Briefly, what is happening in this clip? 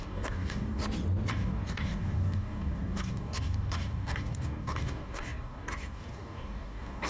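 Knife chopping raw potato into cubes on a wooden cutting board.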